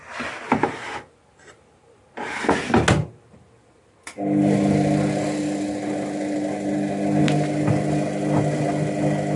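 Two brief noisy sounds, then a click about four seconds in, after which the Luxor WM 1042 washing machine starts a steady hum: the start of its Cotton 40°C cycle.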